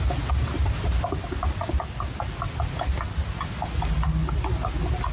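Metal spoon beating eggs in a ceramic bowl, clinking against the bowl about four times a second, over a steady low rumble.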